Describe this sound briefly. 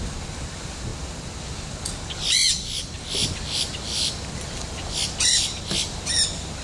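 Nanday parakeets (black-hooded parakeets) chattering.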